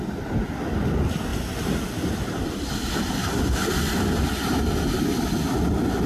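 Ocean surf on a sandy beach: about a second in, a wave breaks close by and its hiss of foam swells to a peak near the middle, then washes out. Steady wind buffets the microphone with a low rumble throughout.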